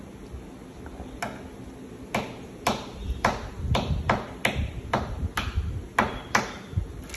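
African grey parrot tapping its beak on a wooden desk: about a dozen sharp, slightly ringing taps, starting about one and a half seconds in and coming roughly two a second.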